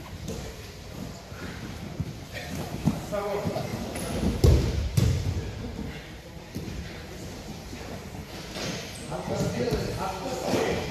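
Wrestlers grappling on a padded mat: dull thuds and scuffling of bodies against the mat in a large gym hall, the heaviest thuds about four and a half seconds in and just before the end.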